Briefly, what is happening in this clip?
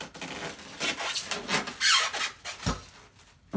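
White foam packing end caps rubbing and squeaking, with plastic wrap rustling, as a griddle is worked out of its packaging in irregular bursts.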